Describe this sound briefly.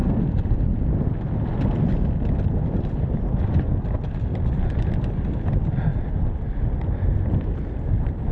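Heavy wind buffeting a helmet-mounted camera's microphone while a bicycle rolls quickly down a dirt trail, with tyre rumble and scattered small rattles and clicks from the bumps.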